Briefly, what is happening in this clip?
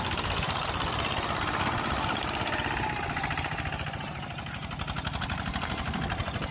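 Kubota walking tractor's single-cylinder diesel engine running with a steady knocking beat.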